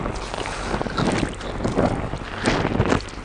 river Drava, Dvorjane - feet playing water, stones, sand, mud, microphones